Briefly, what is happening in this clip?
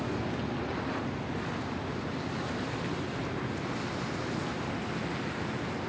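Choppy lagoon water splashing and lapping, with wind buffeting the microphone.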